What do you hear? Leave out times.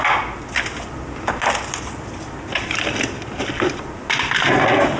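Small tools and parts being picked up and set down on a workbench: scattered light clicks and clatters.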